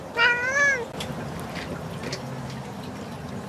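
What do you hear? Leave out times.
Bengal cat meowing.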